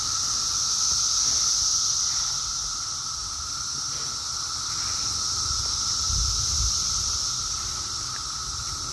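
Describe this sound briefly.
Chorus of periodical cicadas.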